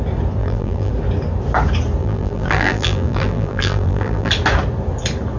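Eating sounds: rotisserie chicken meat being pulled apart with fingers and a fork, and chewed, heard as scattered short clicks and crackles over a low hum.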